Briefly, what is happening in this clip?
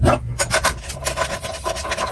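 Light scraping and irregular small clicks from a loosely screwed adapter plate being shifted on a plastic ski-boot sole and a screw being turned with a Y-shaped hex key.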